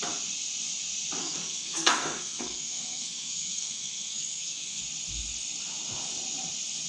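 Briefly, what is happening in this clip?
Scattered clicks and knocks of hands working on wiring and parts at the back of an air-cooled VW engine, with three sharper knocks.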